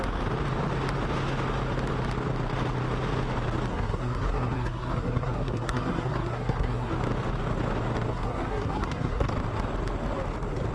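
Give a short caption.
KTM motorcycle engine running while riding.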